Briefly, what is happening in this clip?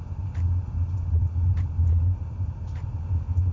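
KC-135 Stratotanker in flight, heard from inside: a steady low drone of engines and airflow.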